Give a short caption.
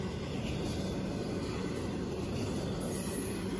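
Loaded double-stack intermodal well cars of a Kansas City Southern de Mexico freight train rolling past close by: a steady, loud rumble of wheels on rail.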